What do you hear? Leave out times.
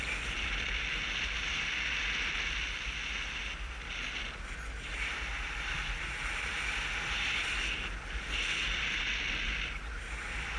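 Wind rushing over a GoPro's microphone in paragliding flight.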